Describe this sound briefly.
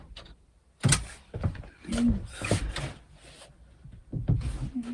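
Scattered wooden knocks and scrapes from a plywood countertop being shifted and marked on its cabinet.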